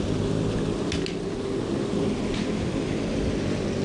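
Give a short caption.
Paddlewheel pond aerators running: a steady motor drone with the hiss of splashing water, broken by a few light clicks.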